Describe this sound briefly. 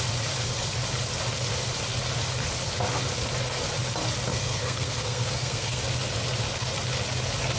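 Shrimp paste (alamang) sizzling as it fries with onions in a nonstick wok, stirred with a spatula that ticks against the pan now and then.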